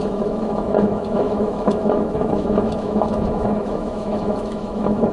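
Fireworks going off, heard muffled through a ventilation duct: irregular bangs and pops, the loudest right at the start, over a steady low hum.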